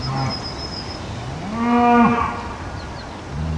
Piirimäe, Farm, Estonia - herd of cows in the early morning
With the green grass coming up quickly the nearby farm operation released their cows this week, introducing a new dynamic to the local soundscape.